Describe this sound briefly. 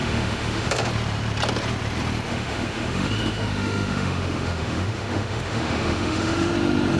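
Motorcycle engines idling steadily.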